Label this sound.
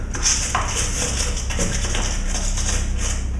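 scrub brush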